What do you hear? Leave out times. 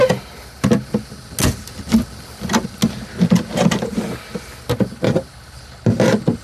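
Pliers prying at the metal clasps of a plywood shipping crate: irregular metal clicks, clanks and knocks.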